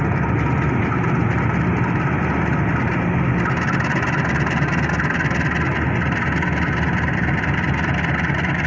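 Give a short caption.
Diesel-electric locomotive engine running steadily as the locomotive passes slowly close by, hauling passenger coaches at reduced speed over newly laid track.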